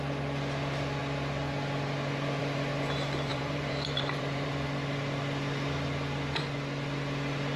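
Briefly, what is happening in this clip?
Steady mechanical hum of shop equipment.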